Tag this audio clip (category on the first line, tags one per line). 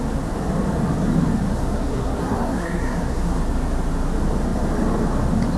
Soundscapes > Nature
data-to-sound
natural-soundscape
phenological-recording
soundscape